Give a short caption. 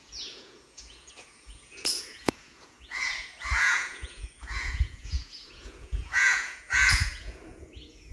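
Crows cawing repeatedly: short, harsh calls in bouts of two to four, with quiet gaps between.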